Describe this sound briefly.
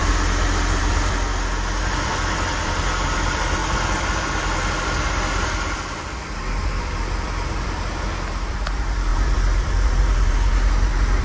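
A Jaguar XK8's V8 engine idling steadily.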